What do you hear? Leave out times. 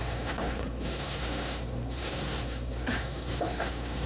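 Plastic wrapping and bubble wrap rustling and crinkling as a glass is unwrapped.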